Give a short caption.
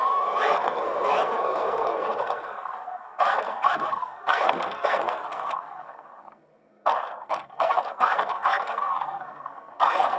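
Traxxas Stampede 4x4 RC truck driving, its electric motor and drivetrain whining over tyre noise on rough asphalt and gravel, heard from the cab.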